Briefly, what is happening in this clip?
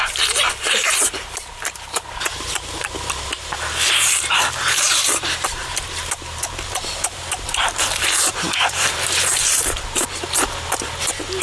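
Close-up eating sounds of a person biting into and chewing a whole chili-coated roast chicken: rapid wet smacking clicks and tearing of meat, with bursts of breathing between bites. A low steady hum runs underneath.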